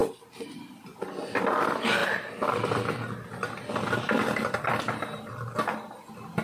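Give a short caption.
Diced potatoes and green peas pushed by hand off a steel plate into a pressure cooker, rattling and knocking as they drop, with the plate clinking against the cooker's rim. The knocks come unevenly, in small clusters.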